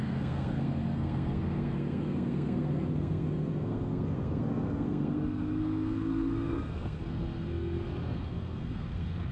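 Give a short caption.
Italika DT 125 motorcycle's engine running under way.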